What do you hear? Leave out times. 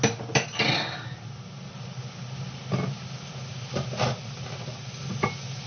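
Sugar heating in a black frying pan on a glass-top stove, with a faint steady sizzle over a low hum.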